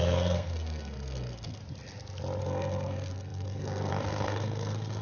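A motor vehicle's engine running, a steady low drone that dips about two seconds in and then rises again.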